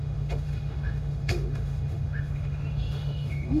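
Outdoor background: a steady low hum with a few faint, short bird chirps scattered through it.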